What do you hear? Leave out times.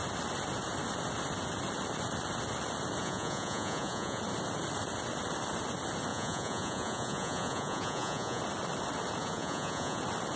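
Large band saw ripping a thick wooden plank lengthwise, with the blade and motor making a steady, dense noise.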